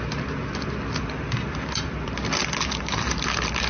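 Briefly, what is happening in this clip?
Clear plastic toy bag crinkling as it is handled and torn open, in two spells: a long one and a shorter one later. A single sharp click falls between them.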